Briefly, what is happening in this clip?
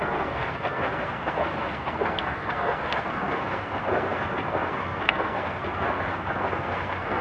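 Bicycle wheels cutting through shallow floodwater: a steady rush of sloshing and spray, with wind noise on the microphone.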